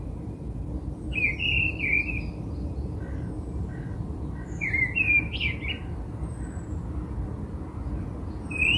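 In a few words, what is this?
bird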